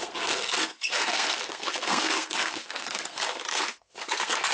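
Inflated yellow latex modelling balloon squeaking and rubbing against itself and the hands as it is coiled into a flat spiral. It comes in long stretches with short breaks about a second and about four seconds in.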